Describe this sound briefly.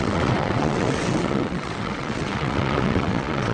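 Wind buffeting the microphone on the deck of a sailboat under way, a steady low rush with the sound of choppy water washing past the hull.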